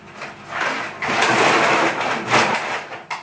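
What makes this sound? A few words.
paper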